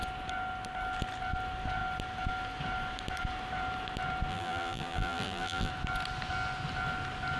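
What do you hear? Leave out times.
Railway level-crossing alarm sounding a steady tone, with scattered sharp clicks, as an E217-series electric train approaches.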